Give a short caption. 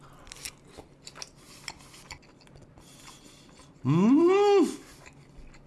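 Close-miked chewing of grilled thin-sliced beef brisket.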